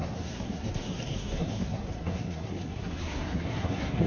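Verde Canyon Railroad passenger train running on the track, heard from aboard: a steady rumble of the cars rolling, with a few light knocks of wheels over the rails.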